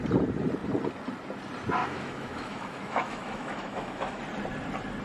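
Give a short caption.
Steady road and engine noise inside a moving car's cabin.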